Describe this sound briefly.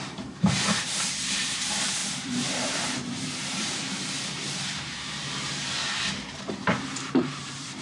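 A towel rubbing back and forth over a desk top as it is wiped down after a baking-soda scrub.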